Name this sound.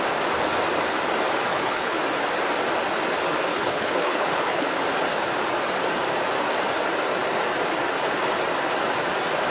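river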